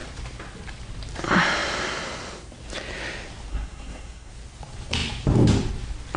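Polyester double-braid lacing line being pulled taut through the metal grommets of a catamaran trampoline: a rasping swish of rope about one and a half seconds in, then a knock and a few more short scrapes of rope and handling near the end.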